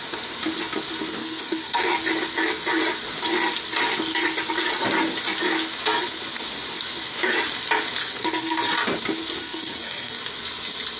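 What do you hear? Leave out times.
Sliced garlic sizzling in hot oil in a large metal pot.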